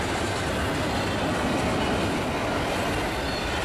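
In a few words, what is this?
freight train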